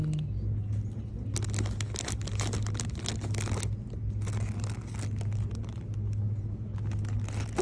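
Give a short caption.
Clear plastic packaging crinkling and rustling in irregular bursts as it is handled, over a steady low hum.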